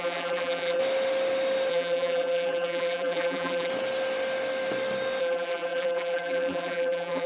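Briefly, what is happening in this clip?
Canister wet-and-dry vacuum cleaner running steadily with a high whine as its hose sucks up crumbs of dried expanding foam from a tabletop.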